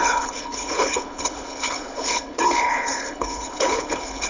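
Multicooker's metal cooking bowl being greased with a piece of butter: scattered light knocks and scrapes against the bowl. Two of them, just after the start and about two and a half seconds in, set the bowl ringing with a short clear tone.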